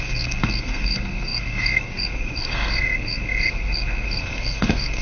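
Crickets chirping steadily in a faint night ambience, short high chirps about two and a half a second, with a few soft knocks.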